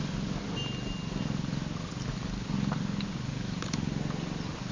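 Steady close-up purring from a nursing Australian Mist cat and kitten, a low buzz that swells and fades with each breath.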